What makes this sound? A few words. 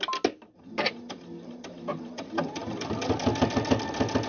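sewing machine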